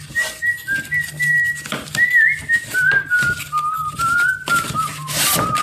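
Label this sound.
whistling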